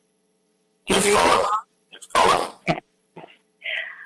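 A person clearing their throat and coughing in several short bursts, heard over a conference-call line.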